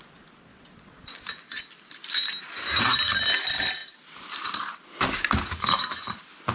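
Small metal shift-lever parts clinking and rattling against each other as they are picked up and handled, in two spells of clatter: one from about a second in, busiest around the middle, and another near the end.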